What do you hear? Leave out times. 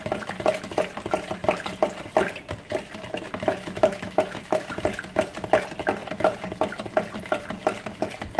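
A long metal spoon stirring lemonade in a plastic pitcher.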